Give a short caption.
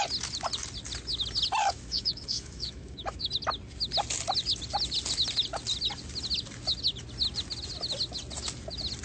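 Baby chicks peeping rapidly and constantly.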